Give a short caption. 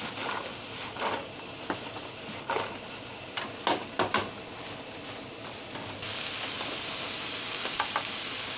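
A quick run of sharp clicks.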